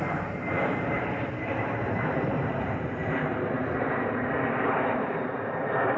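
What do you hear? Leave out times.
Two General Electric CF6-80C2B6 turbofans of a Boeing 767-300ER freighter at climb power just after takeoff, passing overhead. The jet rumble is loud and steady, with a thin whine that slowly falls in pitch.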